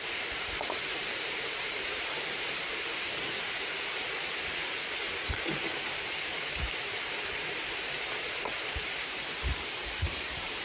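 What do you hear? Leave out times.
Steady rush of running water.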